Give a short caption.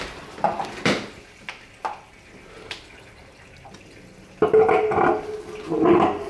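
Sharp clicks and light knocks as a hemp-wrapped threaded brass fitting is handled and refitted onto a water heater.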